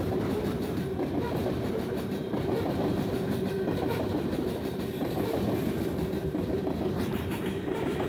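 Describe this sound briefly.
CP Rail coal train's coal cars rolling past, a steady rumble and clatter of steel wheels on the rails.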